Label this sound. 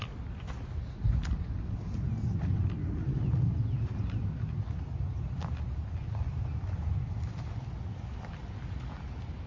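footsteps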